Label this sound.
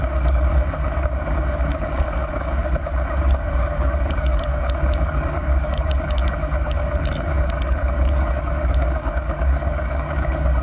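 race car engine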